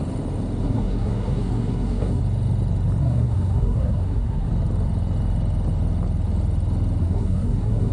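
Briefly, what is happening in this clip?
Motorcycle engine running steadily as the bike rides along at road speed.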